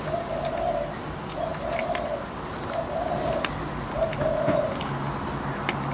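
A dove cooing, five short coos at a steady pace that stop about five seconds in, over scattered sharp little clicks of a kitten crunching chlorella tablets.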